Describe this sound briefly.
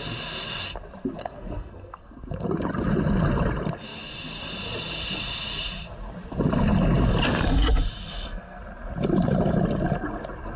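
Scuba diver breathing through a regulator underwater.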